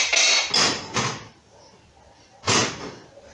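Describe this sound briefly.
Knocks and clatter of kitchenware handled on a gas stovetop.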